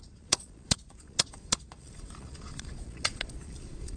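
Cooked shellfish shell being cracked and picked apart by hand: sharp little snaps and clicks, about five quick ones in the first two seconds, then scattered clicks with rough rubbing near the end.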